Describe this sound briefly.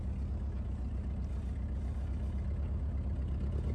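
Ford 8N tractor's four-cylinder engine running steadily under way, heard from the driver's seat, with an even low pulse from its firing.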